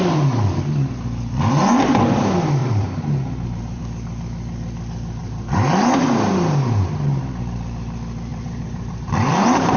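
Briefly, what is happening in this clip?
BMW M5 F10's twin-turbo 4.4-litre V8 revved loud through an Eisenmann aftermarket exhaust: about ten sharp blips of the throttle, each rising and falling in pitch.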